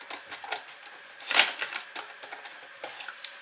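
Small irregular clicks and scrapes of a screwdriver loosening a terminal screw on the back of a fire alarm pull station while wire ends are worked into the terminal, with one louder knock a little under one and a half seconds in.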